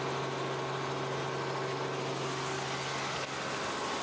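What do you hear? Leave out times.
Helicopter in flight, heard from inside the cabin: a steady engine and rotor drone with a constant low hum.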